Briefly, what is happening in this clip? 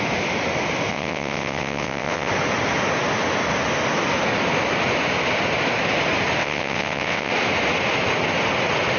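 Steady rushing of a river in flood, fast muddy water churning and surging without a break.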